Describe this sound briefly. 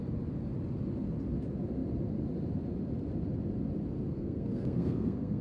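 Jet airliner cabin noise in cruise: a low, steady rumble of engine and airflow that hardly changes.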